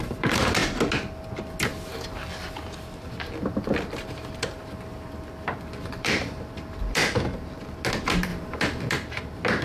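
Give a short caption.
Dishwasher side trim piece being pushed and snapped onto the unit's side frame: scattered knocks, clicks and a few louder thunks, over a faint steady hum.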